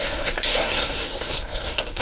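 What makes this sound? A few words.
cardboard box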